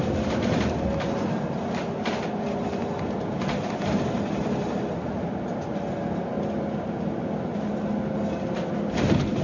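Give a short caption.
Cabin sound of a BYD large electric bus on the move: steady road and tyre noise with a faint motor whine drifting slowly in pitch, and light rattles and knocks from the interior.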